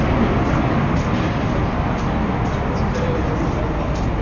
Heemraadsplein, Rotterdam, Netherlands - Walk over Nieuwe Binnenweg
Walk over Nieuwe Binnenweg from s Gravendijkwal to Heemraadsplein. It is possible to listen to some of the regular activities taking place in this important street of the city.